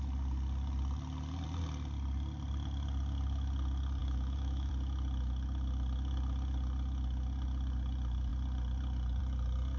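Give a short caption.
Ferrari 488 Pista's twin-turbo V8 idling steadily at a standstill, a low even engine note with no revving.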